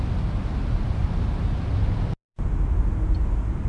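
Steady outdoor background noise: a low rumble with hiss over it, with no distinct event in it. It cuts out to silence for a moment just past halfway, then resumes unchanged.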